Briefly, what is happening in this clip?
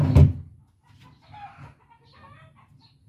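Wooden cabinet drawers being pushed shut: a short sliding rub.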